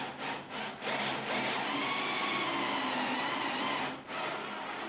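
Cordless drill with a countersink bit boring into a wooden rail: four short trigger bursts, then a steady run of about two and a half seconds as the bit cuts in, and a shorter, quieter run near the end.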